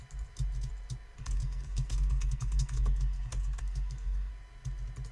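Typing a sentence on a computer keyboard: a quick, uneven run of key clicks.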